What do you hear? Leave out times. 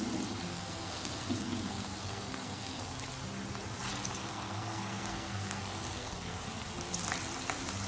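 Green gram cutlets deep-frying in hot oil on a low flame: a steady sizzle.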